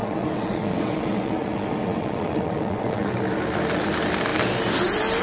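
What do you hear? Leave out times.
A steady machine hum with a few fixed low tones.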